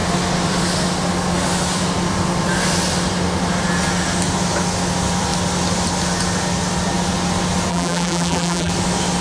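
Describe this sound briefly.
Steady mechanical hum of running shop machinery, with a strong low drone.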